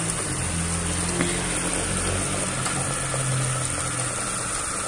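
Steady low kitchen hum with a hiss over it, and one small click about one and a half seconds in.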